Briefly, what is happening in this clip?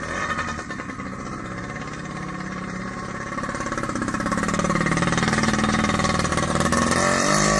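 Small engine of a replica Cushman M53 motor scooter running as it is ridden, the engine note rising and falling as it speeds up and slows.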